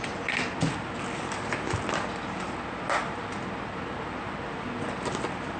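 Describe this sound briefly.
Scattered sharp clicks and light handling noises from small items, a plastic remote and a paper leaflet, being picked up and handled on a tabletop, over a steady background hiss.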